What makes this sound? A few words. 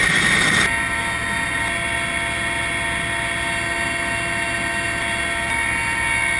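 aircraft engine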